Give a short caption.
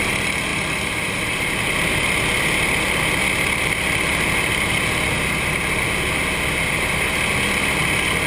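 Nine-cylinder radial engine and propeller of a CJ-6A or Yak-52 trainer running steadily at formation cruise, heard from inside the closed cockpit with a constant rush of airflow over the canopy.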